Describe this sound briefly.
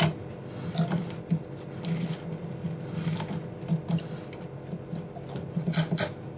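Knife chopping vegetables on a cutting board.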